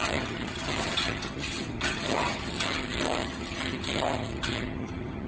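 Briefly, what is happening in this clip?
Paint roller on an extension pole being worked in a plastic paint tray.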